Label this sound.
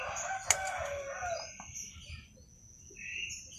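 scissors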